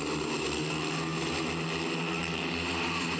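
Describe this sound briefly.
Speedway bikes' 500cc single-cylinder methanol engines racing flat out round the track, a loud, steady engine din.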